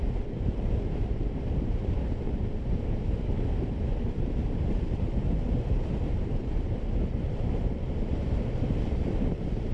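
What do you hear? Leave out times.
Steady wind buffeting on a helmet-mounted camera microphone while riding a motor scooter, with the engine's faint hum underneath.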